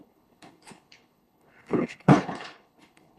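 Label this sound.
vise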